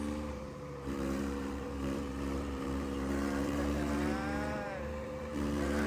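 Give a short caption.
Two tractor diesel engines, an 855 and a 735, straining against each other in a tug of war.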